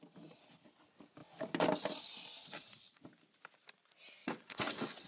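Camera handling noise: two loud hissing bursts of something rubbing over the microphone, the first about two seconds in and the second near the end, with scattered clicks and knocks between.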